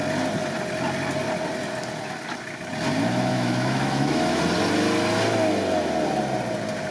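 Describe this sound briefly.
Toyota Land Cruiser 70-series engine revving hard in two long surges, the revs rising and falling, as its mud tyres spin in deep mud. The truck is stuck with no axle lockers, so the wheels spin without gaining traction.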